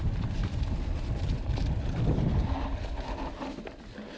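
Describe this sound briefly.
Riding noise of a mountain bike on a rough dirt track: wind buffeting the microphone over the rattle and rumble of the bike and its tyres.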